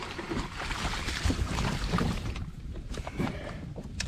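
Water splashing as a hooked largemouth bass is hauled out of the matted weeds to the kayak, followed by a few sharp clicks and knocks as it is handled in the boat.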